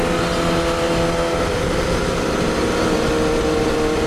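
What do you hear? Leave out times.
A 2001 Suzuki GSX-R1000's inline-four engine heard from the rider's own bike.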